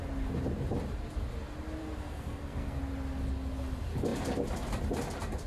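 Transbus Trident double-decker bus driving, heard from inside: a low engine and drivetrain rumble with a thin whine that shifts slightly in pitch and stops about three and a half seconds in, followed by a brief burst of rattling noise. The bus has a ZF automatic gearbox, which is described as slipping.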